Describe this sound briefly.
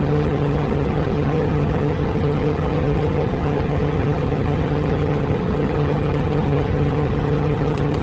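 Steady cabin noise of an airliner in cruise flight.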